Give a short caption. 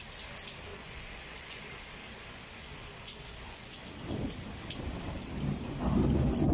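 Steady rain falling, with scattered drop ticks.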